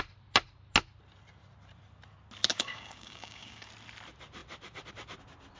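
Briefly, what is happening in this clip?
Wooden hand-work sounds: a few faint clicks.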